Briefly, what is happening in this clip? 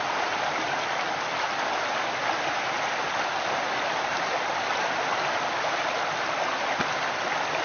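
Mountain stream running over rocks.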